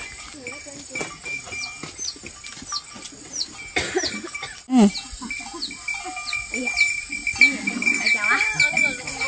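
Goat bleating several times. The loudest call comes about four and a half seconds in and a wavering call near the end, over a steady high insect buzz with repeated short chirps.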